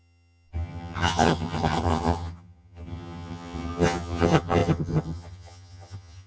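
Car tyre rolling over full aluminium soda cans on asphalt, crushing them with crunching and sharp cracks as they burst and spray foaming soda. Two bouts of crushing with a short break between, the loudest cracks about four to five seconds in, then faint crackling as it dies away.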